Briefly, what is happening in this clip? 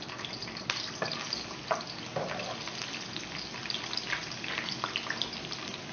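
Minced garlic sizzling in hot cooking oil in a wok, stirred with a wooden spatula, with scattered crackles and pops throughout.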